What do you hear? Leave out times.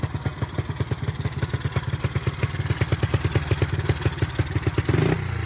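Small single-cylinder engine of a Husky youth ATV starting on the handlebar starter button and settling into a steady, fast-pulsing idle.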